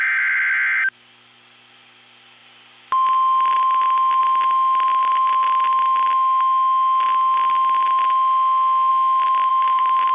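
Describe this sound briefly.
NOAA Weather Radio emergency alert for a severe thunderstorm warning.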